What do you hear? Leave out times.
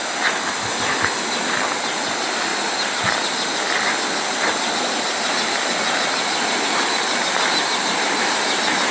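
Rainforest ambience by a stream: a steady drone of insects over running water, slowly growing louder.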